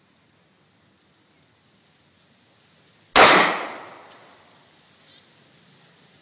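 A single shot from a Smith & Wesson .40 caliber handgun, one sharp crack about halfway through with a tail that fades over about a second.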